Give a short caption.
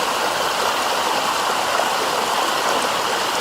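Shallow mountain stream running over rocks, a steady babble of water.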